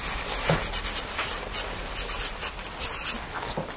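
A pen scratching out a diagram in a series of short, quick strokes, faint and high.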